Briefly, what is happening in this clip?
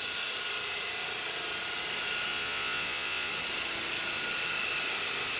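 Abrasive-wheel chop saw running and grinding through steel square tubing with a loud, steady, harsh noise.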